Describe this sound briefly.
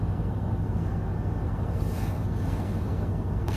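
Steady low diesel hum from the berthed car ferry Akashia, with several even low tones.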